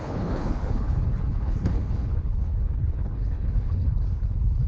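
Wind buffeting the microphone of a helmet camera on a moving electric bike, a steady loud low rumble, with a brighter rush in about the first second.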